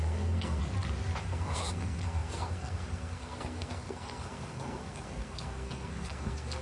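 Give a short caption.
A person chewing a mouthful of rice and fried food with the mouth close to the microphone.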